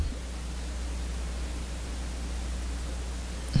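Steady hiss with a constant low hum underneath, the recording's background noise, with no distinct event; a short low knock near the end.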